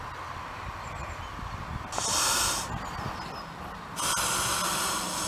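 Domestic goose hissing twice, open-beaked: a short hiss about one and a half seconds in and a longer one from about three and a half seconds in. It is an aggressive threat display.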